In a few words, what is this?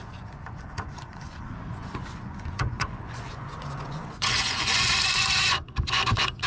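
impact driver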